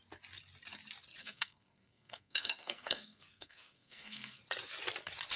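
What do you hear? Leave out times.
Machete blade scraping and digging at stony soil, an irregular run of gritty metal scrapes and clinks.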